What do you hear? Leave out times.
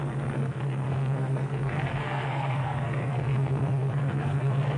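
A steady low engine-like drone.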